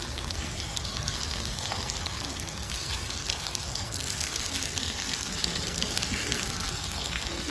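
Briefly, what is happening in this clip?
Water from a zoo drinking spout pouring and splashing onto wet concrete in a steady patter while an African elephant drinks from it.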